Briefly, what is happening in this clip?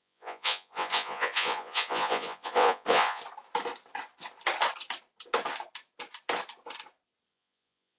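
African grey parrot's beak working at toy play money and its plastic tray.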